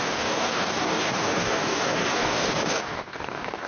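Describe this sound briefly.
Heavy rain falling.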